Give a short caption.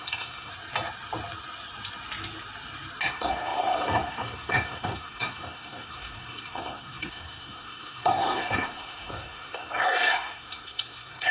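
Bitter gourd slices deep-frying in hot oil, a steady sizzle, while a steel spoon stirs them and clinks against the metal pot now and then. The pieces are being fried until golden for a pickle.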